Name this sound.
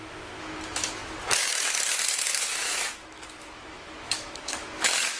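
power tool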